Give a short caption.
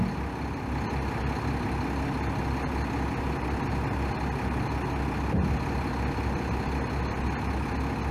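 Cummins ISC 8.3-litre inline-six turbo diesel of a Freightliner FLD dump truck idling steadily.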